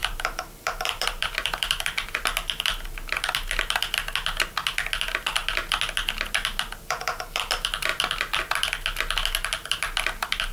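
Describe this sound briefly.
Typing on a GMMK Pro mechanical keyboard modded with lubed, filmed tactile switches (Durock T1 housings and springs with Halo Clear stems), screw-in stabilizers and GMK Maestro keycaps.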